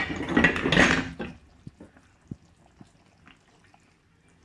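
A pan of chicken curry, just uncovered, bubbling and sizzling loudly for about a second and a half, then three faint knocks of a spoon in the pan.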